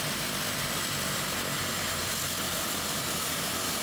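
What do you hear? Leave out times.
Bombardier Dash 8-300 turboprop's engines running at ground idle with propellers turning.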